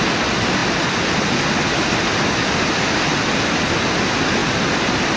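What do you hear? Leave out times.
Steady rush of a small waterfall pouring into a river pool, even and unchanging.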